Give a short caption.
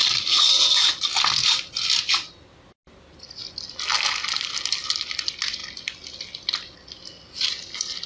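Slime mixed with clear plastic beads being stirred and squeezed, giving bursts of high, hissy crackle with short pauses.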